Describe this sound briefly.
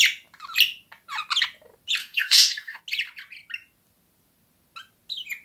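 Pet budgerigars chattering and warbling in clusters of quick chirps, broken by short pauses, with a few louder, sharper calls.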